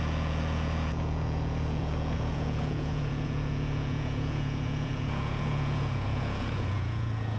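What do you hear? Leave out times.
ATV engine running under way, its pitch rising and falling with the throttle.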